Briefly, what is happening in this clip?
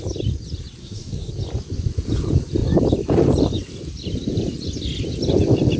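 A few soft, quiet rustles.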